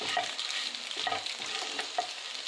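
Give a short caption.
Wooden spoon stirring and tossing macaroni pasta with grated paneer in a non-stick kadai over the heat, with a steady sizzle of frying and irregular scrapes and light knocks of the spoon against the pan.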